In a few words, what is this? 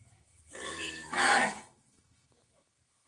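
cow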